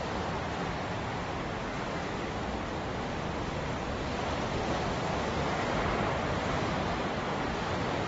On the coast, Sound of the waves
Zoom H2n MS +XY
Taitung County, Taiwan, 30 October